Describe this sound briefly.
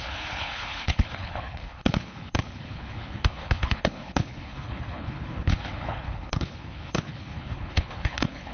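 Aerial fireworks display.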